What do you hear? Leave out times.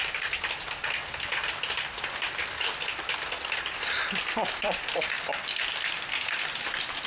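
Steady patter of rain with many sharp ticks of drops striking hard surfaces.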